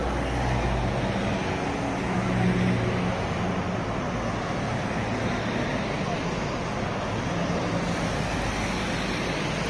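Several cars driving past one after another in a slow line, with steady engine and tyre noise that swells briefly about two and a half seconds in.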